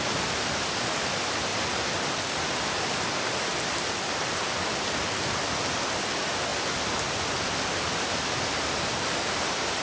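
Steady rain falling, an even hiss with no change in level.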